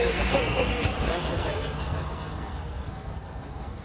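A heavy dump truck passing close by on the road: a low engine rumble with tyre and road noise, loudest near the start and fading as it moves away.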